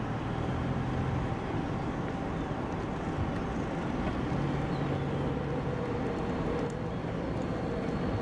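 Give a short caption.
Motor vehicle running: steady engine and road noise with a low hum.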